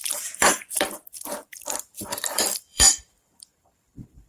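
A spoon stirring chopped onion, herbs and adjika into mashed avocado in a bowl: soft wet scraping with several sharp clinks of the spoon against the bowl, the loudest about three seconds in. Then the stirring stops.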